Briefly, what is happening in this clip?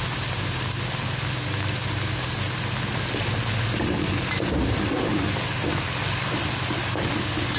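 Chicken and diced vegetables sizzling steadily in oil in a metal pan.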